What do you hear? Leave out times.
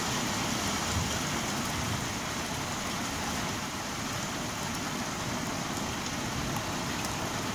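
Rain pouring steadily during a thunderstorm, an even hiss with no breaks.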